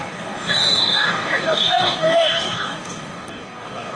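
Voices calling out in a large gym hall around a wrestling mat. Three short, high-pitched squeaks sound in the first two and a half seconds, and it quietens near the end.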